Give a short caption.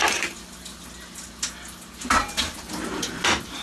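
Cookware and a spoon being handled: a few light clinks.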